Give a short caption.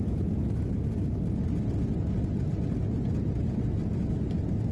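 Cabin noise inside an Airbus A330-200 moving along the runway: a steady, loud, low rumble of the jet engines and the rolling aircraft, heard through the fuselage.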